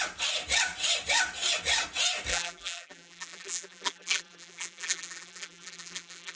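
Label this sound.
hacksaw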